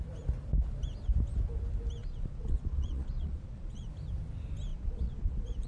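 Starlings cheeping in a nest behind a roof membrane: many short, thin, arched chirps, several a second. A few dull knocks, the loudest about a second in.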